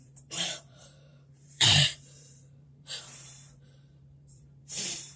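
A person breathing hard, with short coughs and hissing breaths. The loudest, sharpest one comes about two seconds in. A faint steady low hum lies underneath.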